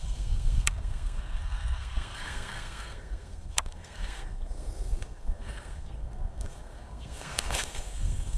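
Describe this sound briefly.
Wind buffeting a camera microphone with handling noise, broken by a few sharp clicks.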